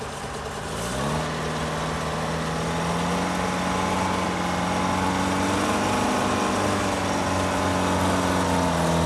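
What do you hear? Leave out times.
1972 Case 1150 crawler loader's engine running under load while it digs and shoves dirt, the revs sagging and climbing back several times as the bucket works.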